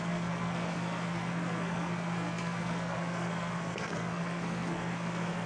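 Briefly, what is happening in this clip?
Steady machine hum.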